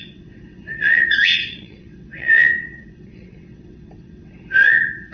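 Four short whistled notes aimed at a pet cockatiel, two of them sweeping sharply upward in pitch, with pauses between. A brief, louder, rough-sounding burst follows near the end.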